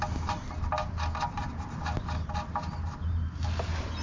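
Rapid light metallic ticking, about four or five ticks a second, as a steel sump plug with an aluminium washer is spun into the oil pan drain hole by hand. The ticking thins out near the end, over a low steady hum.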